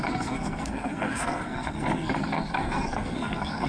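Open-air ambience: a steady low rumble of wind and a distant vehicle, with small birds chirping high and faint, more of them toward the end.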